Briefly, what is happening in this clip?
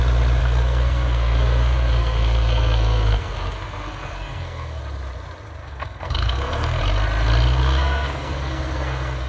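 Belarus 925 tractor's four-cylinder diesel engine running under load, driving a rear rotary tiller through dry, hard soil.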